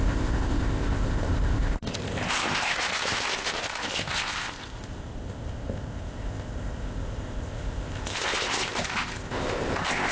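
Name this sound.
crushed plastic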